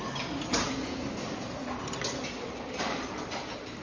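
Eating noises of metal chopsticks and a ceramic bowl clinking and tapping, with a couple of sharp clicks, about a second in and about three seconds in, over a steady background hum.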